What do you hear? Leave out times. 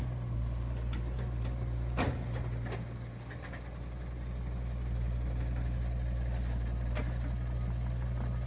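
Bobcat E85 compact excavator's diesel engine running steadily while the machine tracks off a flatbed truck, with several sharp clanks of the steel tracks and undercarriage along the way.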